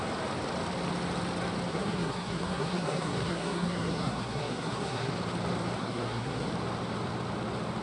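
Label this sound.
ship engine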